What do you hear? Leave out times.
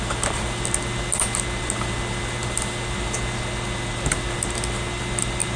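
Computer keyboard typing: keystrokes come in short irregular runs with pauses between.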